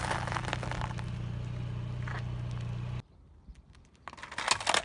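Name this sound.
tyre crushing objects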